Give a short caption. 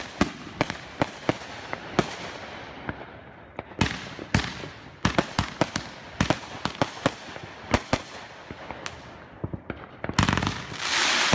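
Fireworks going off.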